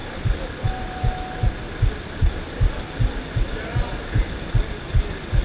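Muffled, steady bass-drum beat, about two and a half beats a second, over a faint hum.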